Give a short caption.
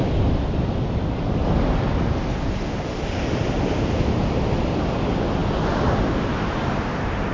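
Ocean surf breaking and washing up a sandy beach.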